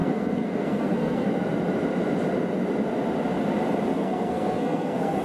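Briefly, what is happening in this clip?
JR West 683 series nine-car electric express train pulling away and accelerating past.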